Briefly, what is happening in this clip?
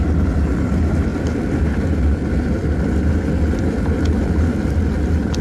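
Camp stove burner running steadily under a large stockpot of boiling soup, a constant low rumble.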